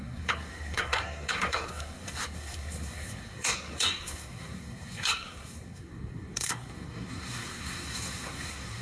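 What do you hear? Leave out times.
Hand tools tightening the nuts on sway bar end links: a ratchet clicking and metal tools clinking over a steady low hum.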